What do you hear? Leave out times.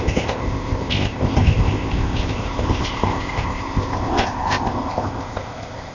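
Electric tram passing close by and moving away.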